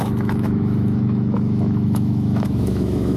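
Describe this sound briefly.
Motorcycle engine idling steadily, with scattered clicks and scuffs as the rider moves about on the gravel beside it and climbs back on.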